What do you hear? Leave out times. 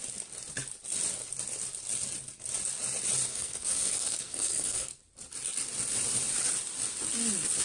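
Plastic mailing bag crinkling and rustling as it is handled and pulled open off a boxed parcel.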